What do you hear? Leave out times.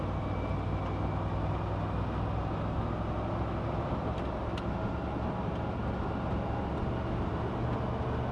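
LS V8 engine of a Humvee with stock exhaust, cruising steadily at highway speed and heard from inside the cab: a constant low engine drone under loud tyre and wind noise.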